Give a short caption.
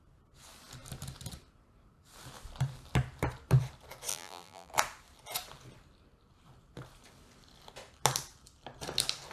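A foil lid is peeled off a plastic yogurt cup by gloved hands, crinkling and crackling in short bursts.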